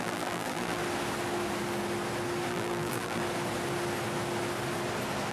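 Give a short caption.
Steady hum and rushing noise of an MTR Tsuen Wan Line train standing at the platform, with a constant mid-pitched tone running unchanged throughout.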